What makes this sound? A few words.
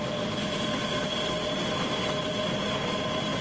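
train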